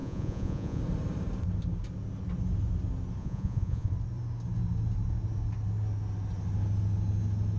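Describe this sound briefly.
Race car engine heard loud from inside its stripped, roll-caged cabin while lapping a track.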